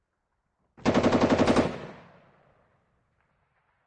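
One short burst from a 7.62 mm M240B belt-fed machine gun, about a dozen rounds in rapid even succession lasting roughly a second, starting about half a second in. The shots echo and fade away over the following second.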